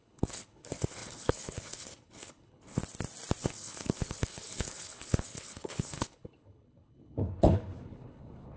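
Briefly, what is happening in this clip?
Stick-welding arc from a Selco Genesis 140 inverter welder.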